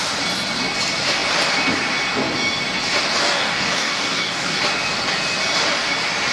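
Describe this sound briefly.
Steel wire hanger PE powder coating machine running: a steady, dense metallic clatter with a hiss as coated wire hangers are carried along the conveyor and drop onto the pile.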